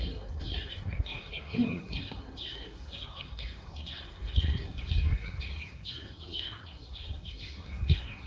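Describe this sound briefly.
Birds singing.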